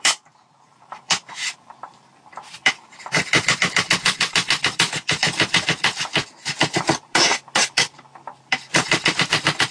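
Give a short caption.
Kitchen knife chopping a carrot on a wooden cutting board.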